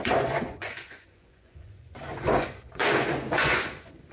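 Plastic toy packaging being pried at and handled on a table: a few short, loud scraping and knocking sounds, the loudest two close together near the end.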